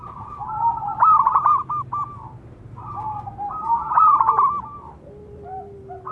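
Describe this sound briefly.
Zebra doves (perkutut) calling back and forth: repeated bursts of rapid staccato cooing notes, some phrases overlapping.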